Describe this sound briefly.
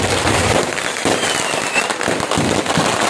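Aerial fireworks bursting and crackling in a rapid, continuous barrage of bangs and pops.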